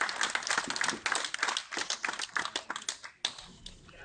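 A small group applauding with hand claps, which cut off suddenly about three and a half seconds in.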